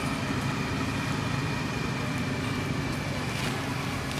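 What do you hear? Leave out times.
A steady engine hum, like a motor vehicle running, slowly growing fainter.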